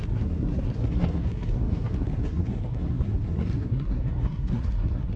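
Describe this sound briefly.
Wind buffeting the microphone of a 360 camera mounted on the roof of a fire engine moving at highway speed: a loud, steady, deep rumble with scattered small ticks throughout.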